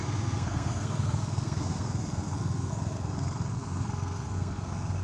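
An engine running steadily with an even low drone.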